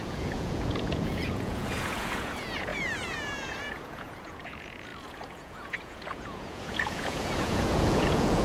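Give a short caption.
Ocean surf breaking and washing up a sandy beach, in slow swells that rise and fall.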